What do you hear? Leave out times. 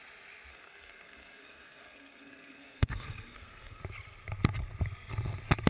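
A steady low hiss of open-air background noise.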